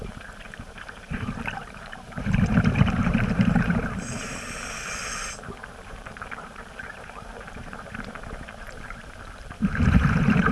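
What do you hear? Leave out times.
Scuba diver breathing through a regulator underwater: a bubbling rumble on each exhale.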